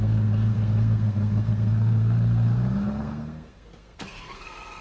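Ferrari F40's twin-turbo V8 idling loud and steady, its pitch lifting slightly near the end before it cuts off. Then a click and a faint rising whine come from a Lamborghini Aventador's V12 as it begins to crank.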